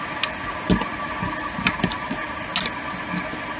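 Sparse small clicks and taps of metal clarinet keys being seated onto the upper joint by hand. The sharpest click comes about half a second in, and a quick double click comes about two and a half seconds in.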